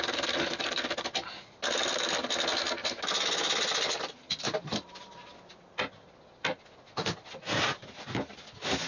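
Cordless drill driving screws through a cabinet door's overlay hinge, the motor running in two stretches, the second louder, starting about one and a half seconds in. Then a series of knocks and clunks as a bar clamp is taken off and the wooden cabinet is tipped over on the bench.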